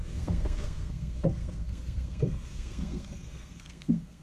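Wind rumbling on the microphone over open water, dying down about four seconds in, with a few soft knocks about a second apart.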